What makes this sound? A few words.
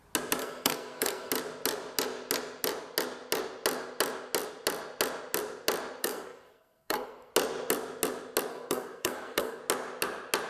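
hammer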